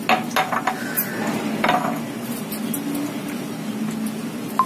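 Drinking glasses clinking and knocking as they are handled and set down on a stone countertop. There are several sharp clinks in the first two seconds and one more near the end.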